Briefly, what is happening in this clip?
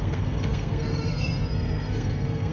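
Semi-truck diesel engine idling steadily, with a few light clinks from the steel tire chain being handled on the drive tire.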